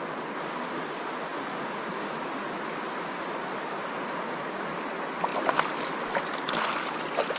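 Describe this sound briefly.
Steady rush of a mountain trout stream's flowing pocket water.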